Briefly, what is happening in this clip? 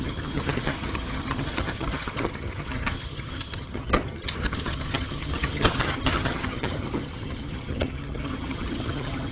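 Mountain bike riding fast down a rough dirt trail, heard from a camera mounted on the bike or rider. Tyres rumble over rocks and roots while the chain and frame clatter with constant knocks, and wind buffets the microphone.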